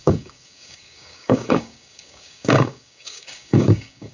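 A paint can and tools (a roll of tape, a wire brush, a tube of silicone) set down one by one on a wooden table: a string of about seven short knocks and thunks with quiet gaps between them.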